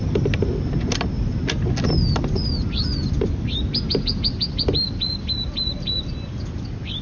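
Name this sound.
air rifle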